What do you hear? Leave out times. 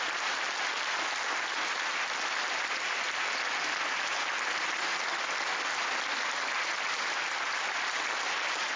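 Audience applauding steadily, a dense, even clapping at a constant level.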